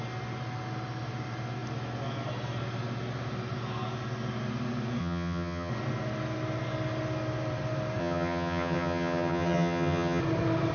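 Steady hum of a powered-up Haas VF-3 CNC vertical machining center, with a higher steady whine joining about halfway through. A single sharp knock, the loudest sound, comes near the end.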